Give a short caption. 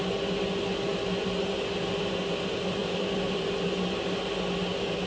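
Table saw and its dust extraction running steadily with no load, a constant hum, just after the blade has finished a rip cut through an acrylic sheet.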